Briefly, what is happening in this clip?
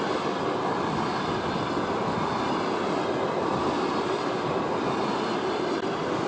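A 2TE10UT twin-section diesel locomotive with a passenger train passes at speed.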